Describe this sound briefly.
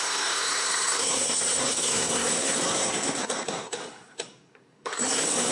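Electric demolition hammer with a chisel bit breaking up a concrete floor, hammering steadily.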